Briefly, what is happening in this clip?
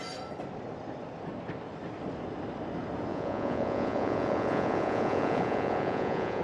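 A slow diesel-hauled train of coaches with a Class 47 locomotive at the rear rolling past over pointwork.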